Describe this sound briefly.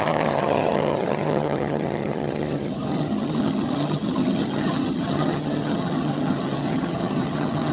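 Motorcycle engines revving hard through the gears on a drag run, the pitch climbing and falling away with each gear change, several runs in a row.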